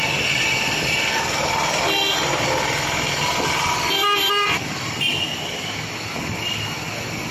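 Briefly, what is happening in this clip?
Engine and road noise of a ride through busy city traffic, with vehicle horns tooting several times.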